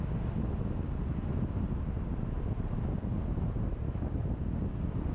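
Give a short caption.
Wind buffeting the microphone: a steady low rumble.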